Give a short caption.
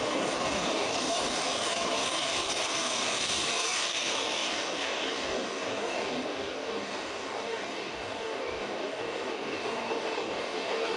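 Double-stack intermodal container freight train rolling past on the rails.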